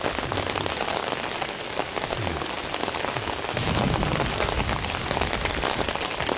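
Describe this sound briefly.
Heavy rain falling, a dense pattering of drops close by.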